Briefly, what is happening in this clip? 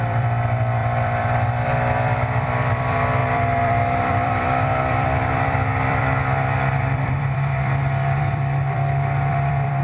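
Italika RT 650 (a rebadged Hyosung GT650R) V-twin engine running hard at high speed in a top-speed run, its pitch rising slowly and steadily as the bike keeps accelerating.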